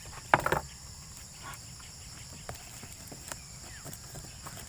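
Hands handling a cardboard box as it is sealed with adhesive tape: a brief loud burst of rustling and crackling about half a second in, then scattered light scratches and taps on the cardboard.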